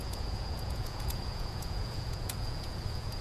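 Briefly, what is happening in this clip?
An insect's steady, high-pitched trill, held unbroken, over a low steady rumble of outdoor ambience, with scattered faint ticks.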